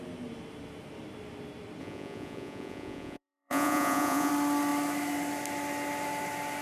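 Steady hum inside a stopped Gillig low-floor city bus. After a sudden break about three seconds in, a city bus idling close by, louder: a steady engine hum with a higher whine over it.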